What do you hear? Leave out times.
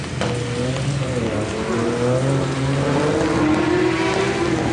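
Rally car engines revving up and down through gear changes.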